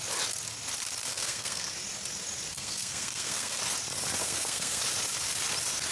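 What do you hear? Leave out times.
Aluminium foil crinkling, with a few sharp clicks, as foil-wrapped mutton ribs are handled on a metal grill grate. A steady outdoor hiss with a faint high drone runs under it.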